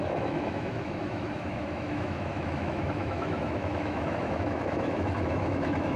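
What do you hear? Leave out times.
Cars of a Norfolk Southern mixed freight train rolling past steadily.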